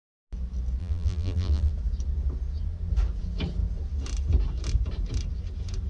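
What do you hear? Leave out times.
Socket ratchet clicking in quick runs as a 10 mm socket is turned on a fitting at a Ford Transit's rear brake caliper, over a steady low rumble.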